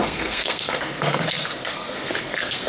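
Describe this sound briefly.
Close-up eating sounds: a man chewing and slurping a bowl of phở, with irregular light clicks of chopsticks against the porcelain bowl.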